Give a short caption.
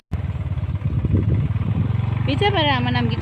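Motorbike being ridden along, its engine and wind on the microphone making a steady low rumble.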